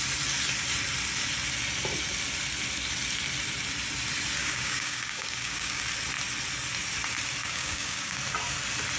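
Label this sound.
frying steak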